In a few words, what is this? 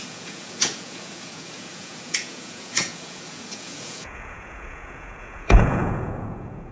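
lighter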